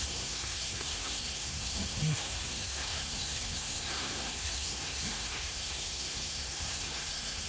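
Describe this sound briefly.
Airbrush spraying Testors enamel paint onto a model car body: a steady, even hiss of air and paint mist.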